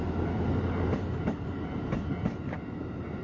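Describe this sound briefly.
Electric commuter train passing close by over a level crossing, wheels clattering rhythmically over the rail joints, while the crossing's warning bell rings steadily.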